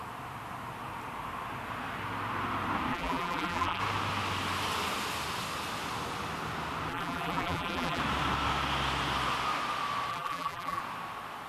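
Road vehicles passing, the sound swelling and fading twice, with a faint whine that drops slightly in pitch as the second one goes by.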